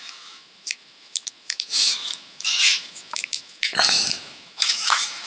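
Small plastic case and packaging being handled: a scatter of sharp clicks and taps with short bursts of rustling.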